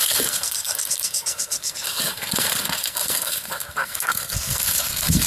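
A dog panting close by, rapid breaths in and out through the open mouth, with a few dull low thumps near the end.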